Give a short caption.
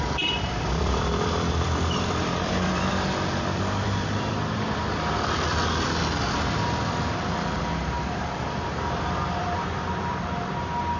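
Road traffic at a city intersection: scooter and car engines rumbling.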